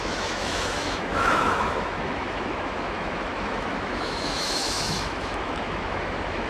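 Steady rush of flowing river water, with a short louder burst about a second in and a brief higher hiss about four seconds in.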